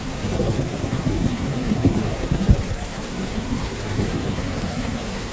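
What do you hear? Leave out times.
Steady rain falling on a wet surface, an even hiss.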